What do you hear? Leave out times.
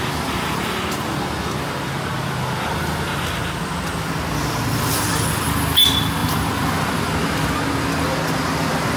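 Busy street traffic with a steady engine hum.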